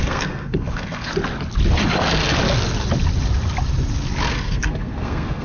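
Kayak moving across open water: water splashing and lapping against the plastic hull, with a louder whoosh about one and a half seconds in and scattered small knocks.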